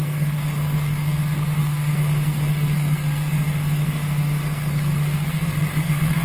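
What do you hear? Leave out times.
Light aircraft's piston engine and propeller running steadily at idle on the ground, heard from the cockpit.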